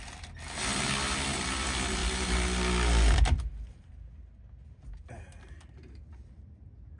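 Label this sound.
power tool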